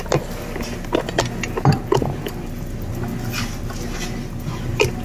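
Light clicks and taps from handling a boxed rice cooker and its packaging, scattered irregularly, the loudest about two seconds in.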